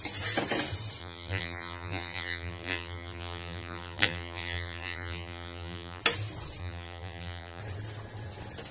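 Light clinks and scrapes of food and a utensil on a stainless-steel plate, with two sharp clinks about three and a half and six seconds in, over a faint sizzle from a bun half toasting in butter on the iron tawa.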